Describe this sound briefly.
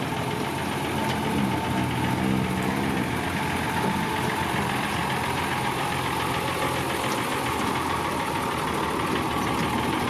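Heavy diesel engine running steadily at low revs.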